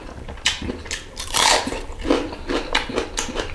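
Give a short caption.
Close-miked mukbang eating: wet chewing, lip smacks and crunches as a person eats rice, boiled beef and mustard leaf by hand.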